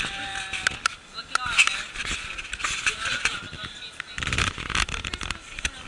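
Indistinct voices and chatter with scattered sharp clicks, and a louder rough, low rumbling burst about four and a half seconds in, lasting about a second.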